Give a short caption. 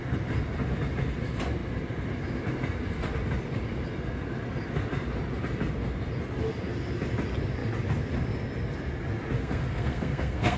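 Freight train wagons rolling past over a level crossing: a steady low rumble of steel wheels on rail, broken by occasional sharp clanks.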